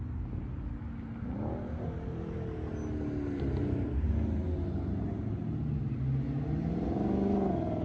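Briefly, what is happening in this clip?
Performance cars accelerating away, engines revving up and down as they pull off and pass.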